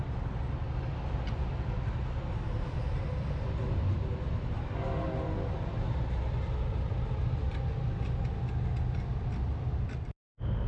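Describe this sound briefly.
Big-rig semi trucks' diesel engines running and pulling away, a steady low rumble.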